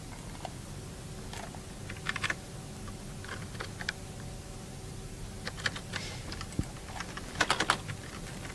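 Typing on a computer keyboard: short, scattered bursts of keystrokes, the busiest run about seven seconds in, heard faintly over a low steady hum.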